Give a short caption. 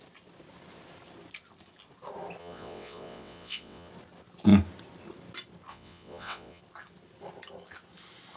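Close-up mouth sounds of a person biting and chewing barbecued chicken gizzard off a bamboo skewer and eating rice by hand: scattered wet clicks and smacks.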